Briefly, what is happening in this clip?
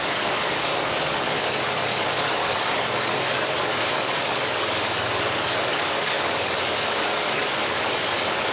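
Steady rushing noise with no break and no change in level.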